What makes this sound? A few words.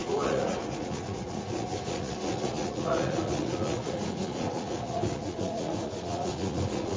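pencil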